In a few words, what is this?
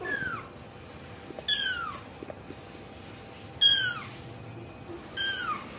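kitten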